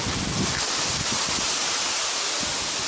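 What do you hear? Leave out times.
Outdoor wind ambience.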